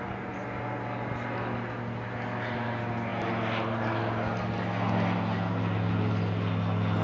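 Engine and propeller of a small light airplane flying overhead, a steady hum that grows louder as the plane comes nearer.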